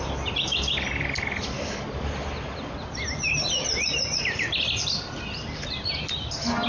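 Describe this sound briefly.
Birds chirping and singing, with quick trills and repeated short calls, over faint outdoor background noise and a few sharp clicks.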